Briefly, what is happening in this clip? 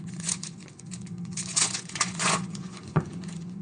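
Foil trading-card pack being torn open and crinkled by hand, in short irregular tearing and rustling bursts over a low steady hum.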